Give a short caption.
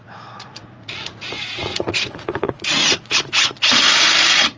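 Hand work with a tool on refrigerant line sets: a string of short, noisy bursts and clicks.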